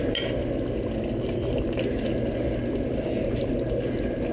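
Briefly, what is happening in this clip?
Metal slotted spoon scooping saucy stew from a pot onto a plate.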